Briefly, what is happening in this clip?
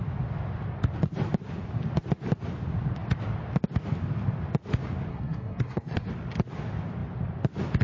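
A fireworks display.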